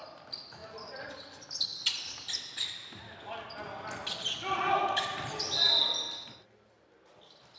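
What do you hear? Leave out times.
Basketball play on a gym's hardwood floor: the ball bouncing and sharp knocks ringing in a large hall, with players' shouts.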